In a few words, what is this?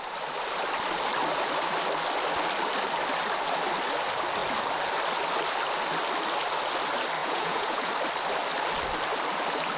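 stream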